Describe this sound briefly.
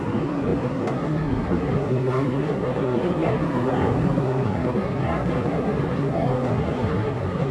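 Inside an articulated New Flyer Xcelsior XN60 natural-gas bus under way: engine and drivetrain running, with a whine that slowly rises and falls as the bus changes speed, over road noise.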